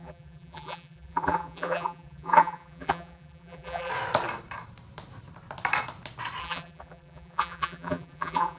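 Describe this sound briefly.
Plastic toys and clear plastic cups being handled and set down on a tabletop: a scatter of light clacks and knocks.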